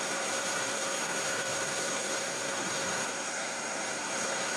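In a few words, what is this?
bench grinder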